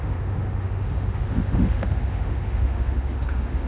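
Steady low rumble inside the cabin of a GMC Yukon XL Denali with its engine running, with a few faint small clicks about halfway through.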